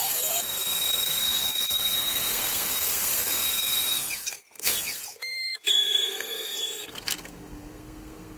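CNC router spindle running at high speed with a steady high-pitched whine while milling MDF. About four and a half seconds in, the whine falls away, followed by a few short, choppy loud sounds with abrupt dropouts between them, then a quieter low steady hum.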